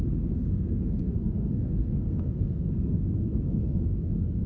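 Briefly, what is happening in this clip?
Steady low rumble of an Airbus A321's cabin in the climb after takeoff: engine and airflow noise heard through the window seat, unchanging throughout.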